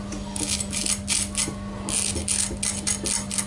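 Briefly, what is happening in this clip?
Straight razor scraping through beard stubble on the cheek in short, quick, scratchy strokes, heard faintly over a steady low hum.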